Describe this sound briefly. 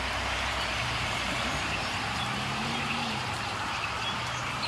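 A huge flock of murmurating birds calling, a dense mass of overlapping chatter.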